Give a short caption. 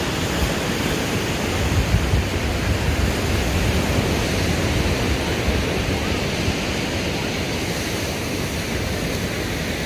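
Pacific Ocean surf washing on a beach, with wind buffeting the microphone.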